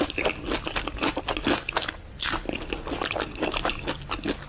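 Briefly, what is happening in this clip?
A person biting and chewing crispy pan-fried dumplings, with the crunch of the fried wrapper.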